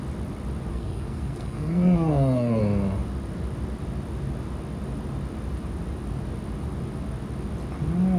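A person groaning in pain twice, each a drawn-out low 'oh' about a second long that rises briefly, then falls in pitch, from a hand hurt by a hot stove burner.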